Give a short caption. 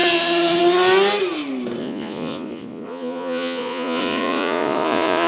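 Micro sprint car engine running hard around a dirt oval.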